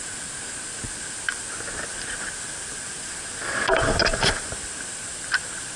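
Sharp clicks and knocks of handling close to the microphone: one about a second in, a loud quick cluster halfway through, and one more near the end, over a steady faint hiss.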